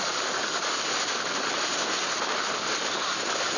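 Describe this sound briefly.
Hurricane-force wind and driving rain making a loud, constant rushing noise, with wind buffeting the microphone.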